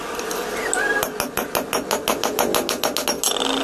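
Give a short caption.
Steel workpieces and tools being handled.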